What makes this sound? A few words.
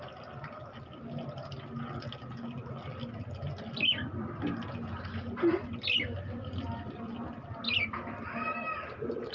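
water, budgerigar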